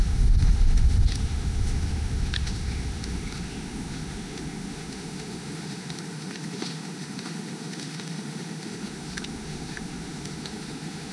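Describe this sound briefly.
Water sloshing and lapping around a kayak.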